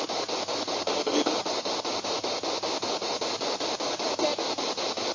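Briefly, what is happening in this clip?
Radio scanner sweeping through stations.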